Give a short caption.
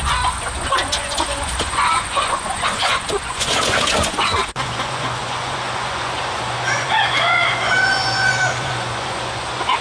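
A flock of Hmong black-meat chickens clucking, with short pecking and scratching clicks.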